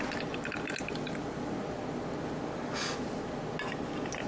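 Coloured water poured from a small plastic pyramid into a plastic cube, trickling and dripping for about the first second, then faint. A couple of light plastic clicks near the end.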